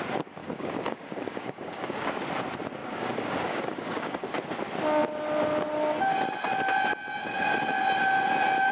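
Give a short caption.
British Rail Class 52 'Western' diesel-hydraulic locomotive on the move, heard from its cab window, with steady wind and wheel-on-rail noise.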